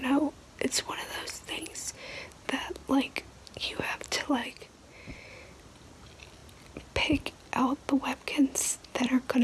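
Whispered speech: one person talking softly in a whisper, with a pause of about two seconds midway.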